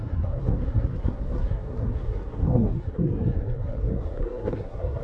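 Onewheel electric board ridden along a dirt trail: wind buffets the microphone over a low rumble from the tyre rolling on the ground, with a steady thin whine from the hub motor. A few louder knocks from bumps come about two and a half seconds in.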